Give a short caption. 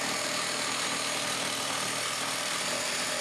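Jigsaw mounted upside down under a jigsaw table, running steadily at speed as its blade saws through a chipboard panel fed along the fence.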